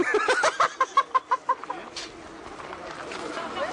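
A person's voice: a quick run of short, evenly spaced staccato sounds in the first two seconds, then a quieter stretch of background noise.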